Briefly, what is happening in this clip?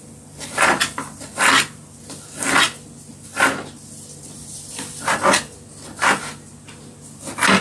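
Kitchen knife cutting through an onion onto a tray.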